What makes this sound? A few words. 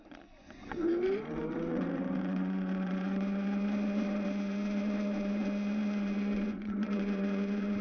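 electric motor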